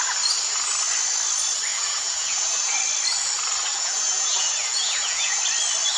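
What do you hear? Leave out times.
Nature ambience of insects and birds: a steady high-pitched insect drone with scattered bird chirps.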